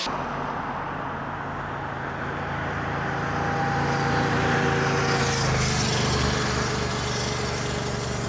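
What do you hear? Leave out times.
Jet engines of a Boeing 747-400 freighter rolling out after touchdown: a loud rushing noise with steady whining tones.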